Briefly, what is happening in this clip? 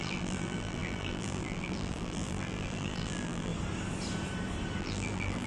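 Chickens feeding from a plastic bowl: scattered soft chirps and clucks and small taps of beaks, over a steady low background hum.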